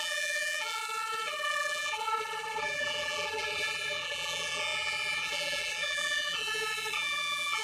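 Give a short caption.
Several emergency-vehicle two-tone sirens (German Martinshorn) sounding at once, each stepping between a high and a low note, overlapping out of step.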